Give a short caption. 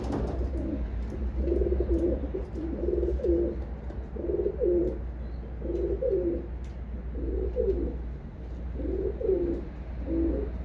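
Racing pigeons cooing in a loft.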